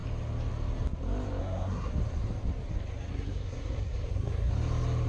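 Yamaha maxi-scooter's engine running at low speed as it rides through slow city traffic, mixed with surrounding traffic noise; it gets somewhat louder near the end.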